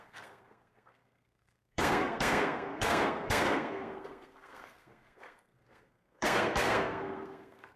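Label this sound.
handgun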